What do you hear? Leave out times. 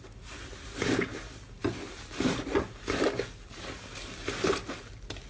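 Hand-kneaded slime crackling and popping: soft pink slime stretched and squeezed with a dense run of sticky clicks over a low steady hum.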